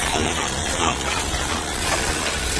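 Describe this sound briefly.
Concrete pump truck running steadily at a concrete pour, a constant low hum under a hiss like heavy rain.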